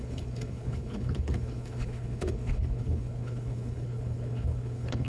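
Laptop keyboard keys clicking at an uneven pace, a few sharper clicks standing out, over a steady low hum of room or projector noise.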